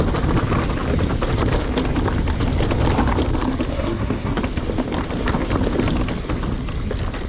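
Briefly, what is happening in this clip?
Mountain bike riding over rough trail: a dense, steady rush of wind buffeting the microphone, with constant rattling and crunching from the tyres and bike over stones.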